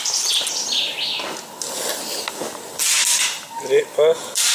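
Two sharp air rifle shots about a second and a half apart, the first about three seconds in and the second near the end.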